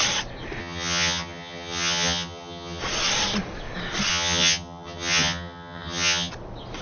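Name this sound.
hand sanding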